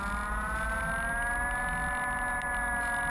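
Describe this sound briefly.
Electric motor and propeller of a Sonic 185 RC powered glider, recorded on board, whining steadily.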